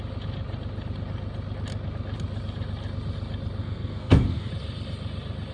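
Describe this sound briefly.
Toyota Land Cruiser 80 Series engine running as the truck drives through a river crossing, a steady rumble.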